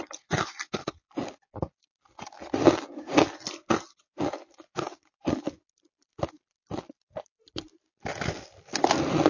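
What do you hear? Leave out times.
Reshaped ice (refrozen purple-coloured shaved ice coated in matcha powder) being bitten and chewed.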